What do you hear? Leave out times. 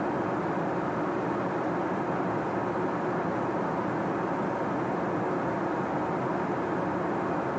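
Steady in-flight cabin noise of an Airbus A380 airliner: an even rush of airflow and engine noise with faint steady hums in it, unchanging throughout.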